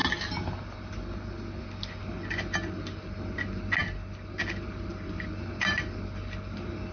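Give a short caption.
Teaspoon clinking against a dish and plate as a tomato and garlic mixture is spooned onto toast.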